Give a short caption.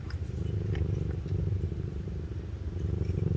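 Domestic kitten purring softly: a faint low rumble that swells and eases with its breathing.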